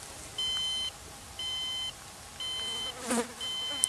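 Rocket altimeter beeping out the flight's peak altitude (2,888 feet) after landing: short, high, even beeps about one a second, four in all. A brief buzz comes about three seconds in.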